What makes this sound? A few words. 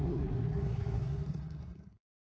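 snowmobile engine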